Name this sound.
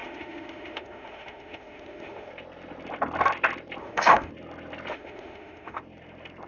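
knocks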